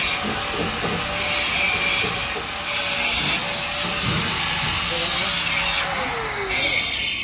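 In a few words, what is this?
power tool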